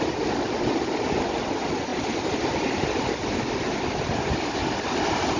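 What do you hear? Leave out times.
Low ocean waves breaking and washing up over a flat sandy beach: a steady wash of surf that swells gently now and then.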